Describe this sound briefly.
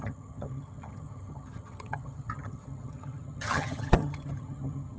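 Gear being handled in a small fishing boat: light scattered knocks and clicks.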